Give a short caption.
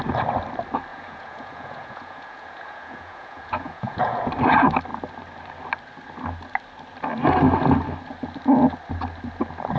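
Underwater sound through an action camera's waterproof housing: a faint steady rush of water with irregular swishes and knocks as the freediver swims and moves the speargun.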